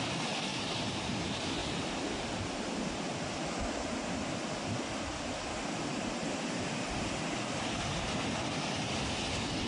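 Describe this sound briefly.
Ocean surf washing onto the shore, a steady rushing wash that rises and eases gently.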